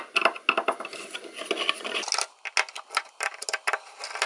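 Hand screwdriver backing small screws out of a metal equipment cover: a run of quick, irregular metal clicks and scrapes.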